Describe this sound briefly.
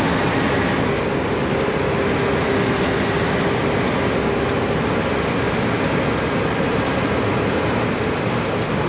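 Cab noise of a Mack garbage truck driving on the road: a steady engine and road drone with one hum that holds nearly level throughout.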